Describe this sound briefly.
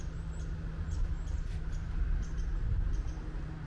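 Wind buffeting the microphone.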